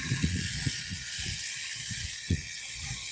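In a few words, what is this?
steam locomotive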